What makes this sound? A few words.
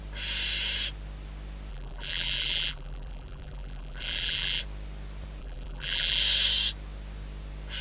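owl chick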